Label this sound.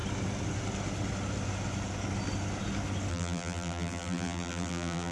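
engine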